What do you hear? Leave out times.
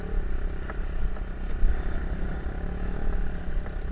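Small trail motorbike engines running steadily on a dirt track, with a heavy low rumble of wind on the microphone. A few short sharp knocks come through.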